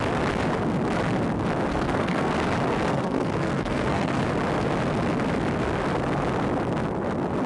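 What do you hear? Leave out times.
Toboggan run down a packed-snow track: wind buffeting the microphone over the steady hiss and rumble of the sled's runners on the snow, loud and unbroken.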